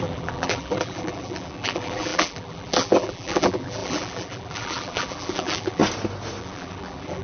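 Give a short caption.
Crinkling clear plastic wrap and handled card, with a few sharp snaps as die-cut cardboard fridge magnets are pressed out of their backing sheet.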